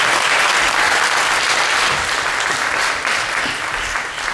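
Applause from the audience and panel, a dense patter of clapping that fades away steadily over a few seconds.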